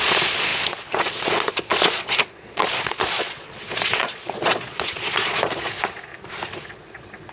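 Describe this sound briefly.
Folded paper leaflet rustling and crackling as it is unfolded and handled.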